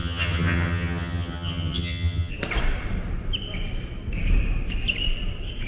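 Badminton doubles rally: court shoes squeaking on a wooden gym floor, with two sharp racket strikes on the shuttlecock, one about two and a half seconds in and one near the end.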